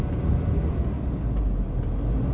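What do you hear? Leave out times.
Engine and road noise of a moving vehicle heard from inside its cabin: a steady low drone, with the engine's hum shifting in pitch now and then.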